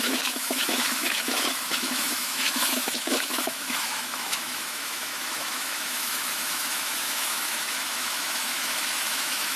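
Onion-tomato masala frying in oil in a large metal pot, with a ladle scraping and knocking against the pot for the first few seconds, then a steady sizzle.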